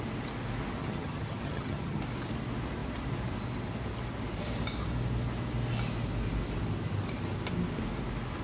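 Restaurant room tone: a steady low hum with a few faint, scattered clinks of cutlery and dishes.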